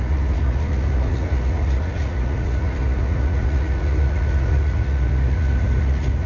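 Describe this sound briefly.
Steady interior drone of an Alexander Dennis Enviro400 MMC (E40D) diesel double-decker bus cruising along the road: a strong low engine and drivetrain hum mixed with road and tyre noise. A faint steady high whine runs over it.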